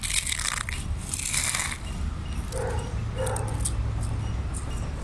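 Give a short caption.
Crisp deep-fried kokis being broken and crushed by hand, crackling and crunching in irregular bursts as they crumble into flakes.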